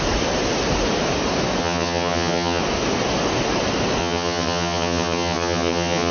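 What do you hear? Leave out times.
Steady rush of river water.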